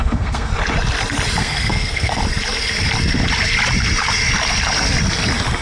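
Water running and splashing from an outdoor drinking-water tap.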